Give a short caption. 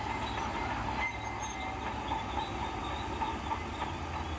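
Heavy diesel dump truck running with its bed tipped up, unloading sand.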